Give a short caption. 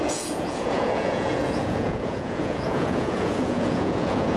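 Freight cars of a CP Iron Highway intermodal train, highway trailers on low flatcars, rolling steadily past at close range: a continuous rumble with the wheels clattering over rail joints.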